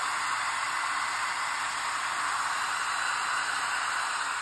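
Handheld hair dryer running steadily, blowing hot air onto the wrist of a simulated IV training arm to heat it.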